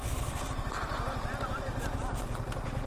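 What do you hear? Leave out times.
Yamaha R15 V4's 155 cc single-cylinder engine running at low revs as the motorcycle rolls slowly, a steady low throb.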